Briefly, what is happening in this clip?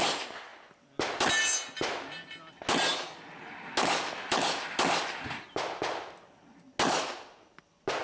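Pistol gunfire during a practical-shooting stage: about thirty sharp shots, many fired as quick pairs, with short pauses between strings.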